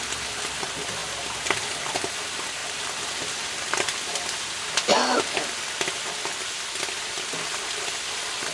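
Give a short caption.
Water boiling off on top of hot Galden in a vapor phase soldering tank: a steady sizzling sputter with scattered pops. The water layer is running thin, and the pops are bubbles collapsing as they meet the cooler water.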